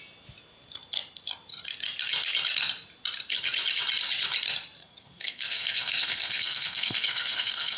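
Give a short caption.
A whole nutmeg being grated on a small hand-held metal grater: rapid, rhythmic rasping strokes in runs, broken by short pauses.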